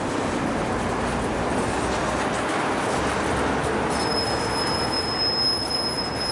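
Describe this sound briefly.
Freight cars rolling slowly on yard track with a steady rumble.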